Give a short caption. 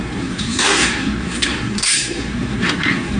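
Pistol shots echoing in an indoor shooting range.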